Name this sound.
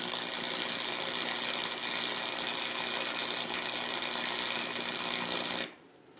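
welder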